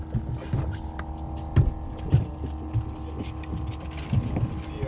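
Steady motor hum on a small fishing boat, with irregular knocks and thuds against the hull.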